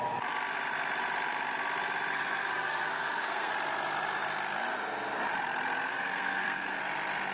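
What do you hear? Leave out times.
Tractor engine working hard under load in mud.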